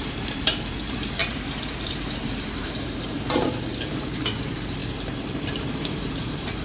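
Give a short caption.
Steady hiss of a fish and eggplant curry bubbling in a pot on a gas burner, with a few sharp clinks of a spatula against the pot.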